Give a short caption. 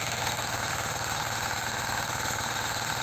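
Motor Sich walk-behind tractor engine running steadily while the machine pulls a steel frame harrow through ploughed soil.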